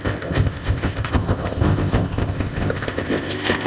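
Boat engine running steadily with a low rumble, with wind buffeting the microphone.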